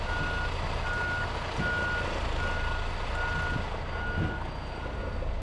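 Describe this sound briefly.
Semi truck's reverse backup alarm beeping at a regular pace over the low rumble of its diesel engine, as the truck backs into a tight parking spot.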